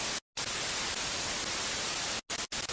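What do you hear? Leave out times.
Television static.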